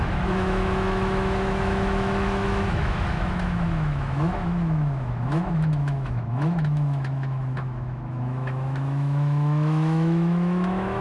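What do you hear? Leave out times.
Dodge Viper ACR-X race car's V10 engine heard from inside the cockpit on track. It pulls up through the gears with a sudden drop in pitch at each upshift.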